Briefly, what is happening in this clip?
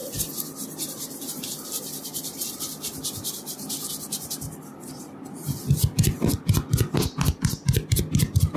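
Fingertips rubbing and scrunching through thick curly hair on the scalp in a head massage, a close, dense crackling rustle.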